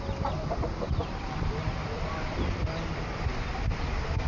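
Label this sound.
rooster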